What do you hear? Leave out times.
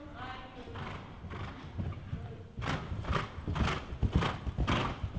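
A horse cantering on the sand footing of an indoor arena.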